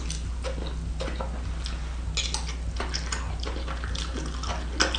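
Close-miked chewing of a mouthful of vegan sausage and pepper stir fry: soft wet mouth clicks and smacks, over a steady low hum.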